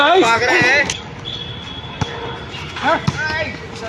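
Volleyball being hit by players' hands and arms: a few sharp slaps about a second apart, the loudest just after three seconds in, among players' shouts.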